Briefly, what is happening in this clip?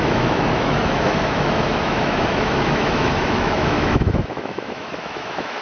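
Stainless steel motorized honey extractor running, a steady loud rushing, rumbling noise of the spinning basket and frames.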